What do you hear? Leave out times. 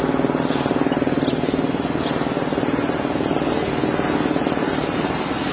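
Stadler GTW diesel multiple unit approaching along the track, its diesel engine running with a steady drone.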